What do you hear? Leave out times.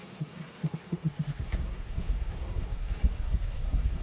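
Canoe being paddled: irregular low knocks and thumps of the paddles against the canoe's hull and the water.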